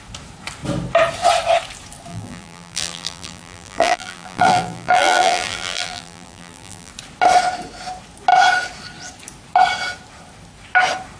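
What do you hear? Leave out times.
A metal spoon stirring flour and egg into a batter in a ceramic bowl, making a fast run of scraping clinks. Later come separate knocks that ring with a clear pitch, as a spoon and pan clank while vegetable filling is scooped from a frying pan into a baking tin.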